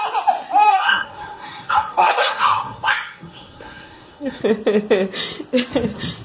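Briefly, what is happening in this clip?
A baby laughing hard in repeated bursts of belly laughs.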